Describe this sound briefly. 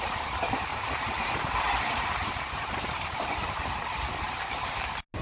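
Running noise of a moving passenger train, a steady rumble.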